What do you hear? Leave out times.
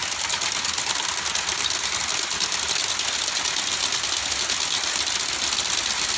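A long string of HO-scale model hopper cars rolling past on the track, their wheels making a fast, continuous clicking clatter.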